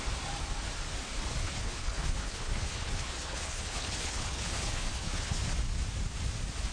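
Strong wind buffeting the microphone: a loud, steady rushing hiss over a fluttering low rumble.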